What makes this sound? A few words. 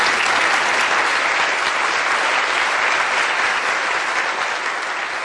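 audience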